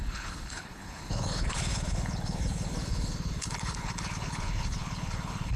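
A small engine running steadily, louder from about a second in, with a sharp click about three seconds in.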